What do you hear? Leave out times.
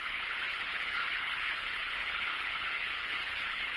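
Steady rush of river water around an inflatable raft, with a few small knocks and splashes from paddles.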